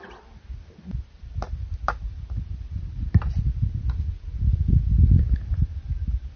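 Eating from a shared plate of rice: a handful of short, sharp clicks of spoon and fingers against the dish, over a low gusting rumble on the microphone.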